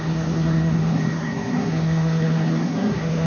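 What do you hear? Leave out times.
ATR twin-turboprop engines and propellers droning in the cockpit during the climb.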